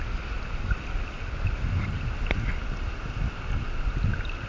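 River water rushing past a raft, with a fluttering low rumble of wind on the microphone and a single light knock about halfway through.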